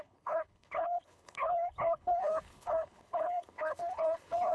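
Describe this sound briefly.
Beagle hounds baying on a rabbit or hare track.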